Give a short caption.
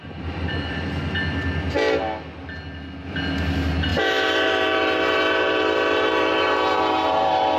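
Freight train's diesel locomotive horn sounding for a grade crossing.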